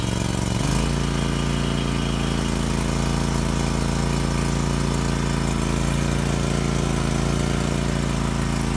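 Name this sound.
lawn tractor engine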